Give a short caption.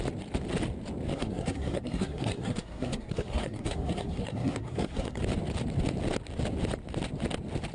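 Running footfalls and rattling gear jolting a body-worn camera's microphone in a fast, uneven string of knocks over a heavy rumble.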